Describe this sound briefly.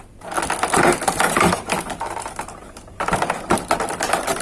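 Fingers and fingernail picking, scratching and pressing at a perforated door of a cardboard advent calendar, a stiff door that is hard to open. Small clicks and scrapes throughout.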